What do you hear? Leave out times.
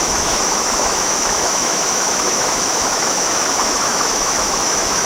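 Shallow mountain stream rushing over rocks and between boulders: a steady, even rush of water with no pauses. A constant high-pitched hiss runs over it.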